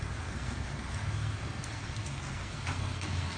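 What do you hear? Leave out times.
Steady, moderate rain falling, with many single drops ticking on surfaces close by, over a low steady rumble.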